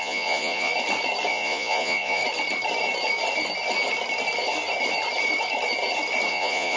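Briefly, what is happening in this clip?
Many drinking-bird toys bobbing at once, their small clinks overlapping into a steady, dense jingling texture with a few high ringing tones held throughout.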